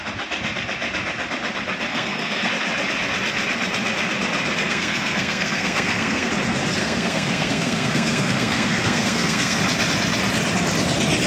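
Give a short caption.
Steam-hauled heritage train passing through a station.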